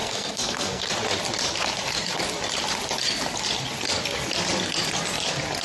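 Hooves of several horses clip-clopping on a paved street, a quick, uneven clatter of knocks, with people's voices behind.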